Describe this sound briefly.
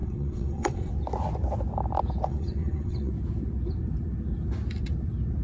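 Steady low engine rumble with a faint even hum, like a motor running at a constant speed.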